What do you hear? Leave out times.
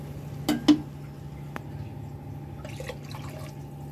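Water poured into a pressure cooker of raw masoor dal.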